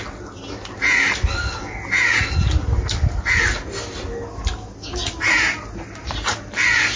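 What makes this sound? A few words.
crow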